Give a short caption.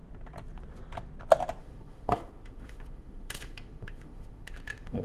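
Irregular clicking and clattering of hard plastic as the Zingo game's plastic tile dispenser and its picture tiles are handled.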